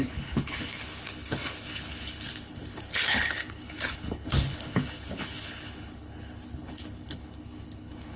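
Small plastic toys handled and set down on a wooden table: a scatter of light clicks and knocks, the loudest about four and a half seconds in, then quiet handling.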